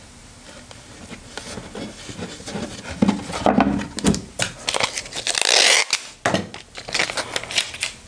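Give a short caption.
Clear packing tape being pulled off the roll and rubbed down onto a wooden board: irregular scraping and crackling with several brief, louder rips of tape coming off the roll.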